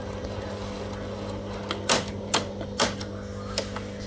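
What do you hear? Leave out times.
Panasonic J22 VHS video recorder winding tape, with a faint steady motor hum.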